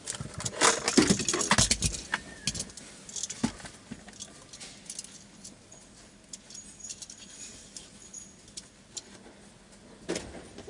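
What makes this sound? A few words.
handled objects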